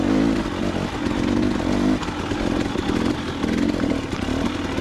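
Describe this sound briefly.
KTM 300 XC-W two-stroke dirt bike engine running under way on a rocky trail, its pitch rising and falling with the throttle, with some clatter over the rough ground.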